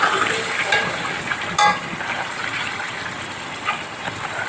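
Chicken and peas frying in masala in a metal pot with a soft steady sizzle, stirred with a steel ladle that clinks against the pot a few times, loudest about one and a half seconds in.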